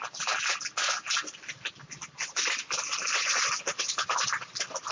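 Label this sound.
crinkling packaging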